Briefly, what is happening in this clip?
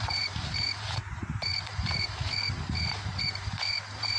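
Night-time insect ambience.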